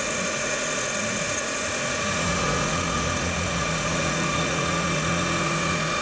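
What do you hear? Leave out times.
A CNC milling machine running an 8 mm end mill through ABS plastic under flood coolant: a steady spindle whine with the cutter chewing through the plastic.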